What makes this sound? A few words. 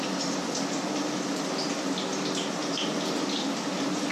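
frying pan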